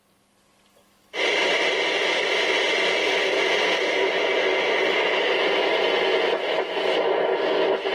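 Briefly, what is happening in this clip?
Roberts R727 transistor radio on shortwave.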